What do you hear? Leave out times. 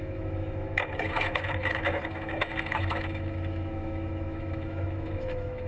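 Kramer 380 compact wheel loader's diesel engine running steadily under load, with a steady whine over it, while plowing snow.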